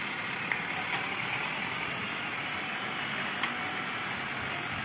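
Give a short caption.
Universal 640 DTC tractor's diesel engine running steadily under load while it pulls a plough.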